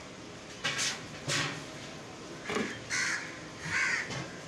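Harsh bird calls, several short calls a few times over, with one sharp knock just past the middle.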